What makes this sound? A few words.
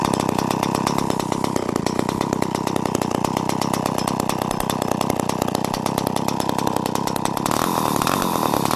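chainsaw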